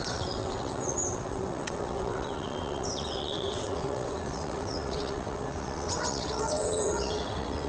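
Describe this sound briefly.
Small birds chirping and singing over the low, steady rumble of a distant Class 66 diesel locomotive's two-stroke V12 engine as it approaches slowly.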